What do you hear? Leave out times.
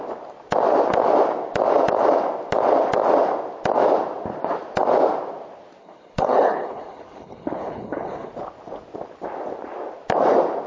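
Pistol fired in quick strings of shots, over a dozen in all, each crack trailing off in a short echo.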